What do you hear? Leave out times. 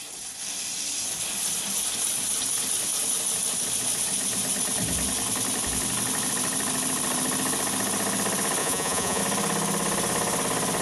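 Lathe-built model steam engine running under steam, with a steady hiss and mechanical running noise as it drives a small motor used as a generator.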